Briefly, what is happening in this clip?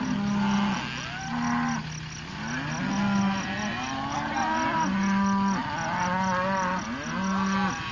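A herd of cattle mooing over and over, many overlapping long calls one after another as the herd is driven along, with a steady low drone underneath.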